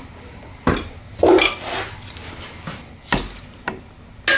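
Metal clanks of bolts and hand tools on a Subaru EJ22T engine case as the last case bolts go in: several separate knocks, the loudest about one and a half seconds in, and a short metallic ring near the end.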